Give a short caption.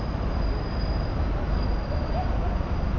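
Busy city street traffic: double-decker buses and cars passing, a steady low rumble throughout, with indistinct voices of passersby mixed in.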